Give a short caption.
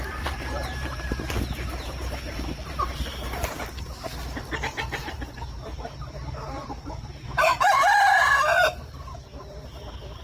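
A flock of free-range native chickens calling and clucking, with roosters crowing several times.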